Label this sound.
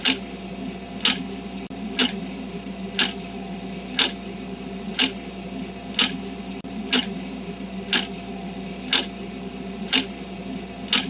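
clock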